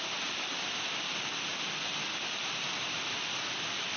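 Fast muddy floodwater rushing steadily through a stone temple doorway, a continuous churning wash of water around people's legs.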